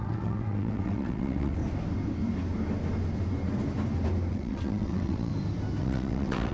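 An amusement-ride train running along its track: a steady, loud rumble of wheels with scattered clacks and knocks.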